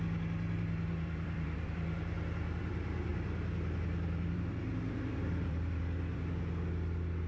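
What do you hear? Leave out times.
Supercar engines.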